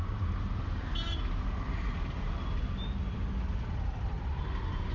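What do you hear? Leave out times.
Auto-rickshaw engine running in street traffic, heard from inside the open-sided cab as a steady low rumble.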